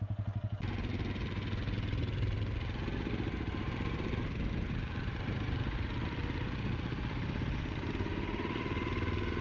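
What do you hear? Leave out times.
Honda CRF300L Rally motorcycle engine running while being ridden, its note rising and falling with the throttle, over road and wind noise. The sound changes abruptly several times as separate riding clips follow one another.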